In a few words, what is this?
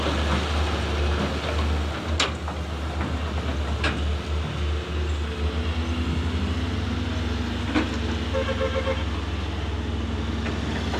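excavator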